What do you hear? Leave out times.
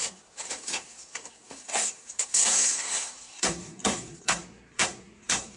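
A hammer tapping a thin 22-gauge sheet-steel patch into place against a rusted floor seam: a few light knocks and a short scrape of metal.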